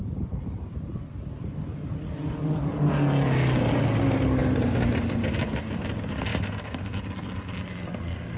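Formula 1800 open-wheel race cars passing at speed. The engine note swells about two and a half seconds in, is loudest for a couple of seconds while its pitch slides down, then eases off as the cars go by.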